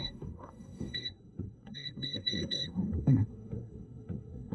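An air fryer's touch control panel beeping as its buttons are pressed to set it: single short high beeps near the start and about a second in, then four in quick succession around two seconds in. A dull thump follows just after three seconds.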